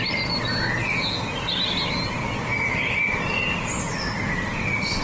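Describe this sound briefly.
Dawn chorus: many songbirds singing and calling at once, with dense overlapping chirps and trills, over a steady low background rumble.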